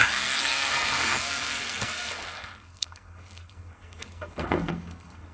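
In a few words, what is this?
cordless drill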